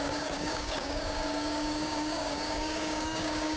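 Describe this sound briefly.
The electric motor and gears of a 1/12-scale RC crawler whine at a nearly steady pitch as it drives through mud and puddles, over a rough crunching and splashing from the tyres.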